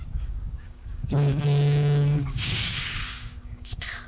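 A loud, steady honk lasting about a second, starting just over a second in, followed straight after by a brief burst of hiss.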